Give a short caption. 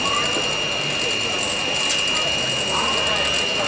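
Electric beater running steadily, beating egg until it firms up, under a low murmur of crowd chatter.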